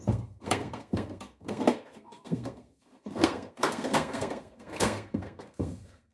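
Plastic front casing of a wall-mounted Daikin split air conditioner's indoor unit being pried and pulled off: a run of irregular knocks, clunks and scraping rattles that stop shortly before the end.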